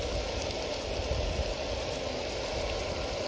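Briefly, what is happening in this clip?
Pan of chopped tomato, onion and spices frying, with a tablespoon of butter melting and bubbling into it: a steady sizzle.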